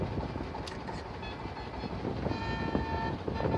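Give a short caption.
Motor boat's engine running steadily: a low drone, with a higher whining tone that comes and goes several times.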